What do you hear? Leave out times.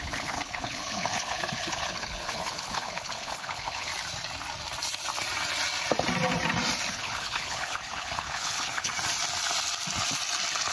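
Chopped pork leg sizzling as it fries in hot oil and spices in a metal karahi, with a metal spatula scraping and clinking against the pan as the meat is stirred.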